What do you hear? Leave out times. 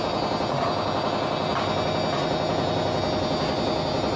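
Wooden spatula scraping and knocking against a non-stick pan while rice is stir-fried with vegetables and egg, about ten scattered knocks, over a steady hum.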